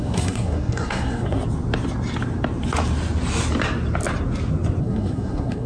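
Handling noise from a ring light being put together: its plastic ring and gooseneck arm click and rub in the hands, with two sharper clicks around the middle.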